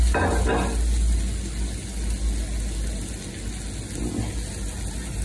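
Ginger and onion-tomato masala frying in oil in a karahi wok over a gas burner: a steady sizzle.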